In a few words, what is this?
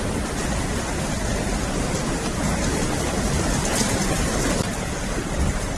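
rain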